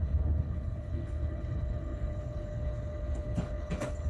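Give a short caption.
Locomotive cab while the loco runs slowly: a steady low rumble with a constant humming whine from the loco's equipment.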